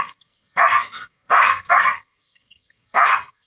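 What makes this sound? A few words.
dog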